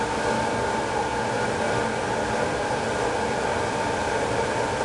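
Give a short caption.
Small water turbine and generator running steadily with a constant whine, over the rush of falling water.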